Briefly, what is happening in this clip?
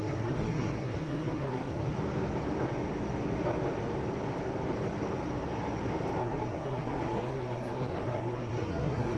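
Hong Kong MTR Kwun Tong Line M-Train, a Metro-Cammell electric multiple unit, running at speed, heard from inside the carriage.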